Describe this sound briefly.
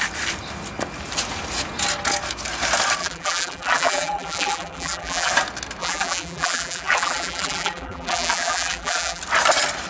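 Semi-automatic feeding eyelet machine setting metal grommets into banner material: a continuous run of irregular metallic clinks and clacks.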